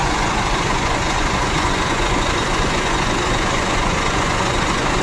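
Large diesel bus engine idling steadily.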